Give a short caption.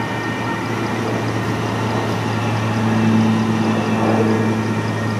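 AnsaldoBreda P2550 light-rail train pulling away from a station platform.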